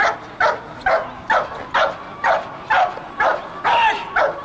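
Belgian Malinois barking in a fast, even series, about two barks a second, at a protection helper wearing a bite sleeve.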